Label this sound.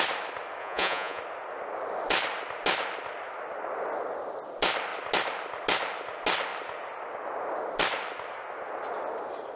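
rifle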